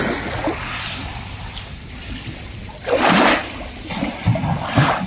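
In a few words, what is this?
sea waves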